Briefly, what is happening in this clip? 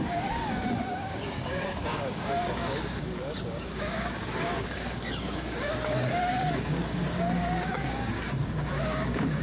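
Axial SCX6 1/6-scale RC rock crawler's electric motor and drivetrain whining as it crawls over rocks, the pitch rising and falling with the throttle, with a few sharp knocks from the chassis and tyres on the rocks.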